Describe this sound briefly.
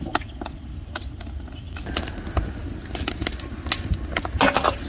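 Scattered faint clicks and knocks of a kitchen knife cutting raw meat on a metal tray.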